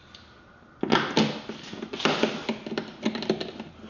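Handling noise from a screwdriver and small car trim parts. A sudden knock comes about a second in, followed by a run of light clicks, taps and rustling.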